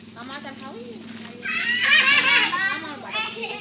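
Children's voices calling and shouting while playing, with a loud high-pitched squeal in the middle.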